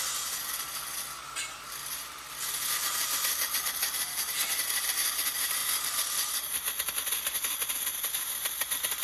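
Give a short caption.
Belt grinder running with a steel tube held against its narrow abrasive belt.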